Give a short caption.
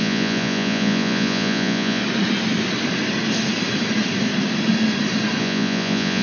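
Coal cars of a freight train rolling past at steady speed: a continuous rumble of steel wheels on the rails, with scattered clicks of wheels over the track.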